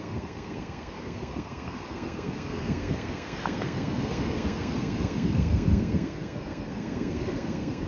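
Wind buffeting the microphone in an irregular, gusty low rumble that swells about five seconds in, over the wash of breaking surf.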